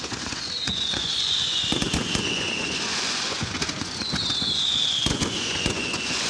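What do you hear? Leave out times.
Fireworks display.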